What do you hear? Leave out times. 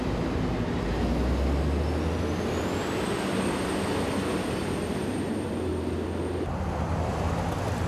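Steady freeway traffic and vehicle engines running, with a low engine drone underneath.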